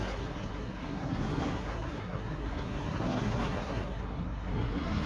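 Wind buffeting the microphone over the wash of sea water along a sailboat's hull, rising and falling in gusts, with a steady low drone of the boat's engine underneath as it motors.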